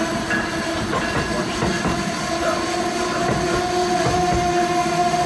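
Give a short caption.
Amtrak Northeast Regional coaches rolling past behind an electric locomotive, wheels clicking irregularly over the rail joints.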